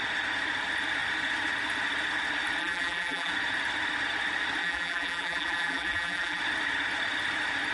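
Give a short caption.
Belt-driven milling machine running steadily with a fly cutter taking a facing pass across an aluminum block as the table feeds, a continuous hum with a steady high tone over it.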